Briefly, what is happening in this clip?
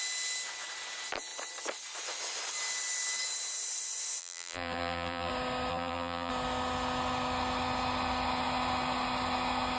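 Heat gun blowing steadily, shrinking a 90-degree heat-shrink boot onto a Raychem-sleeved wiring harness: a loud airy hiss with a faint high whine.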